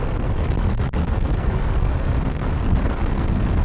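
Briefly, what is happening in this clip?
Loud, steady wind rush and buffeting on the microphone in the open cockpit of a Tiger Moth biplane in flight.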